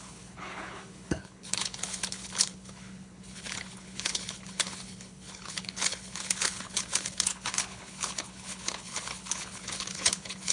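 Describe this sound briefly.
Plastic zip-top bag crinkling and rustling as hands work a buttermilk-dipped chicken drumstick around in seasoned flour inside it, dredging it for frying.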